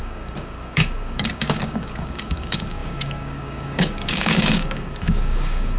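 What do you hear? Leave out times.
Irregular light clicks and taps.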